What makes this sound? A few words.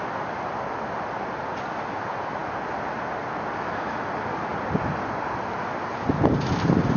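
wind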